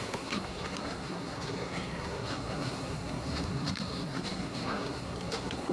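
Nylon webbing rustling and sliding through a plastic strap buckle as it is threaded and adjusted by hand, with scattered light plastic clicks and a quick cluster of clicks near the end.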